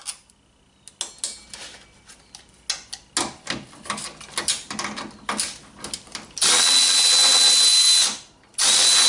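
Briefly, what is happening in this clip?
Milwaukee M12 cordless electric ratchet running in short bursts as it spins bolts out of the radiator support.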